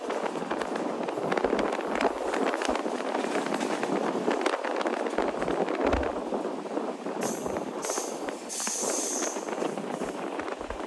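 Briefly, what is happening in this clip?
Passenger train running at speed, heard from an open coach door: a steady rush of wheels on rail and wind, broken by frequent clicks and rattles from the track.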